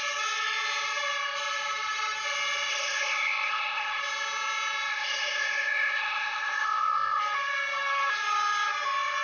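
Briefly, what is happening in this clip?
Several German fire-engine two-tone sirens (Martinshorn) sounding at once from a passing convoy, their alternating high-low tones overlapping out of step in a continuous jumble.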